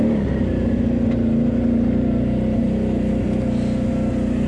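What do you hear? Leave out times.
Can-Am Renegade 800 ATV's V-twin engine running steadily under way on a trail, its pitch rising and dipping a little as the throttle changes.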